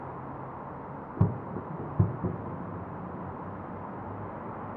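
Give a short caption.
Distant aerial firework shells bursting.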